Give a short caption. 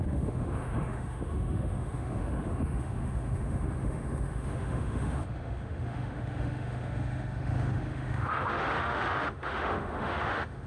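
Wind rumbling on the microphone over a vehicle engine's steady low hum.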